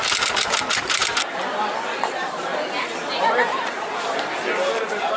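A quick run of typing key clicks, several a second, stops about a second in, leaving a murmur of background chatter.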